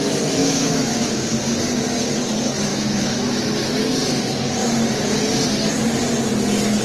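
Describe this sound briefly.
Several 410 sprint cars' V8 engines running around the dirt track, their engine notes continually rising and falling.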